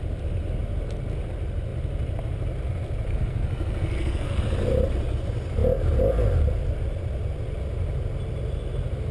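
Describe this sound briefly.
BMW 798 cc parallel-twin adventure motorcycle engine running under way on a gravel track, heard from a helmet-mounted camera, with gravel crunching and clattering under the tyres.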